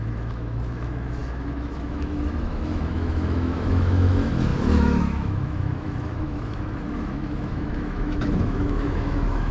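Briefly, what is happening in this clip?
Road traffic: motor vehicles passing one after another over a steady engine hum.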